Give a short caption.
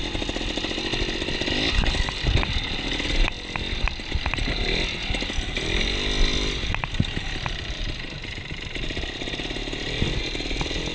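Trials motorcycle engine running at low revs and being blipped.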